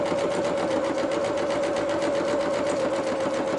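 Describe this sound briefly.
Domestic electric sewing machine running steadily at speed, sewing a zigzag stitch along a fabric edge, with an even hum over a rapid stitching rhythm.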